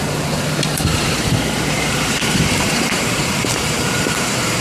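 Car engine idling in park, heard from inside the cabin as a steady low hum, with a scattering of faint sharp clicks and ticks over it.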